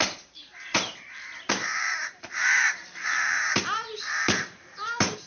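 A crow cawing over and over in harsh calls, about one or two a second, as it scolds a cat in the tree. Sharp clicks break in between the calls every second or so.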